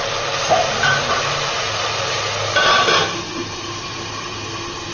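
Onions and tomatoes sizzling in oil in a large aluminium pot, with a few small clinks. About three seconds in, the aluminium lid clanks down onto the pot with a brief ring, and the sizzling is quieter under the lid.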